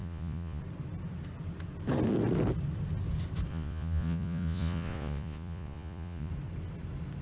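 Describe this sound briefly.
Inside a moving car: steady low rumble of the engine and tyres rolling over a wet, hail-covered road.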